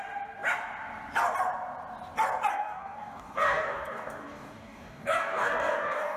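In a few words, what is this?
dog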